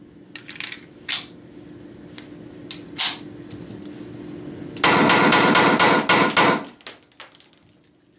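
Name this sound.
blank pistol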